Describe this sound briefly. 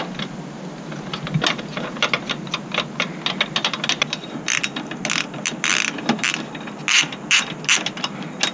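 Socket ratchet wrench clicking in quick, irregular runs while a rear engine-hanger bolt is backed out.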